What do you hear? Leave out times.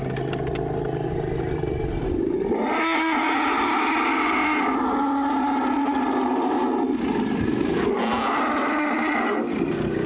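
African elephants of a breeding herd calling loudly in agitation at African wild dogs: several long, wavering trumpet calls in a row.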